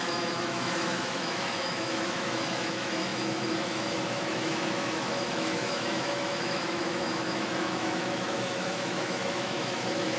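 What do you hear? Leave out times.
Multirotor micro aerial vehicle's propellers and motors running steadily in flight inside a penstock tunnel: a constant drone with a few held tones, including a thin high whine.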